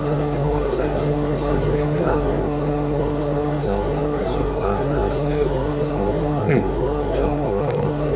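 Steady electrical mains hum with a row of even overtones, and a brief falling sound about six and a half seconds in.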